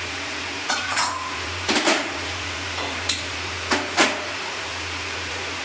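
Steel pans and cooking utensils clanking against each other and the stove: about five sharp metallic knocks and scrapes, one ringing briefly. A steady low hum runs underneath.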